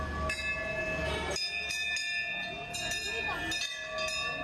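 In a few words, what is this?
temple bell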